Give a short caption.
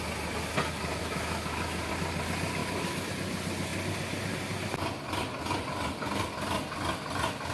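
Sonalika DI 750 tractor's diesel engine running steadily while it hauls a trolley loaded with bamboo.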